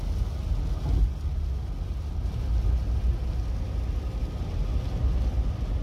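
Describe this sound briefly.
Steady low rumble of tyre and engine noise heard inside the cabin of a vehicle driving at highway speed on a rain-wet road.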